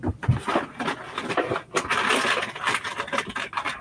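Soft scratchy rustling: a quick, irregular patter of small rubbing and handling noises, busiest in the second half.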